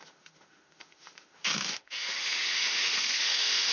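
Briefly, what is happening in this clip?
Ratchet wrench turning a bolt on a van's gearbox casing.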